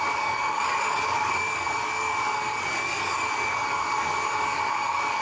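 Handheld electric immersion blender running steadily with a constant whine, blending chikoo fruit pieces into milk in a glass jar.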